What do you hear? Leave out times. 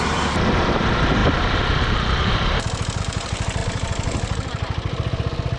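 Motorcycle engine running under way.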